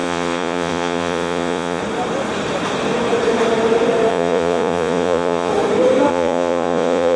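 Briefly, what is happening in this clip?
Passenger coaches rolling slowly past, moved by a TEM18D diesel shunting locomotive, with a continuous rumble and a steady hum.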